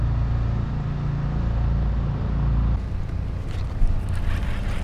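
Steady low hum of the fishing kayak's motor mixed with wind noise. About two-thirds of the way through it cuts to rough, gusty wind buffeting and handling noise.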